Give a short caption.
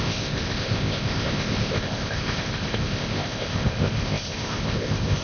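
Freight train of loaded coal hopper cars rolling steadily past, with the continuous noise of steel wheels on rail and an occasional clack.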